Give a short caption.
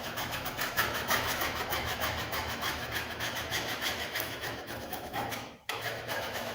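Rust being rubbed and filed off a rusty steel blade by hand, with abrasive strokes rasping against the metal in quick repeated passes.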